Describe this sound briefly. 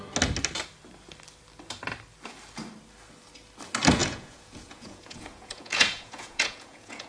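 A few irregular knocks and clunks over a quiet background.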